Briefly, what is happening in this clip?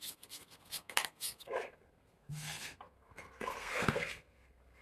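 Soft bread dough being scraped and gathered around a plastic mixing bowl with a silicone spatula and hands: a faint run of short scrapes and rubs.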